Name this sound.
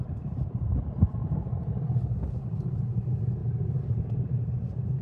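engine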